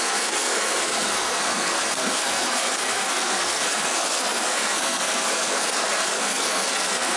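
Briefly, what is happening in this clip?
Stream water rushing steadily, an even, unbroken noise.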